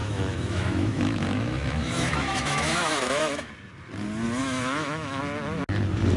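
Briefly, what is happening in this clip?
Enduro dirt bike engines revving up and down, the pitch rising and falling with the throttle.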